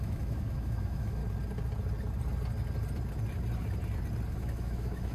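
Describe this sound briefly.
Cessna 172's piston engine and propeller running at low power, heard from inside the cabin, as the aircraft taxis and lines up on the runway.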